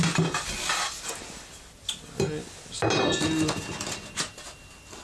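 Long cardboard package being handled and opened, with metal clinks and rattles from the chainsaw-mill rails inside. There is a denser clatter with a faint ring about three seconds in.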